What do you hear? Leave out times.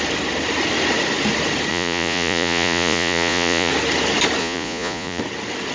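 Heavy rain drumming on a car's roof and windshield, heard from inside the cabin as a steady loud hiss, with the car's engine running underneath.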